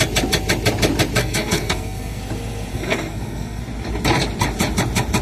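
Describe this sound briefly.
Sumitomo SH130 excavator's diesel engine running under digging load with a fast, even pulsing beat.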